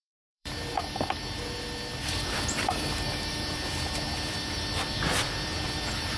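Dead silence, then from about half a second in a faint, steady hum with a few short, sharp clicks in the next couple of seconds and softer brief scuffs later.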